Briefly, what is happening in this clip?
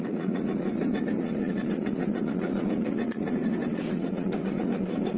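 Boat engine running.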